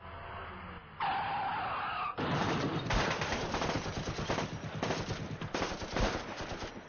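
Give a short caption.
Sustained automatic gunfire.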